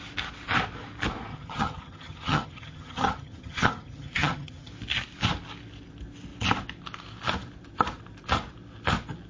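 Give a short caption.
Kitchen knife chopping leafy greens on a wooden cutting board.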